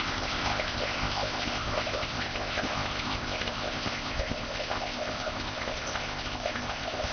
Sound effects > Animals
The stream in El Prieto Canyon near Altadena, California, USA. the night of February 26, 2020. recorded with the Zoom H1 onboard mics. Begins with the frogs silent, then they build up.
forest, frogs, night, stream